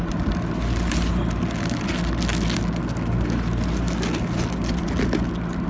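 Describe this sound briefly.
Cardboard shipping box and shrink-wrapped product box being handled: irregular rustling, scraping and crinkling of cardboard and plastic film, over a steady low hum.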